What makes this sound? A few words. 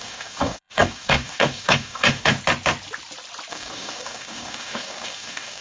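wood knocking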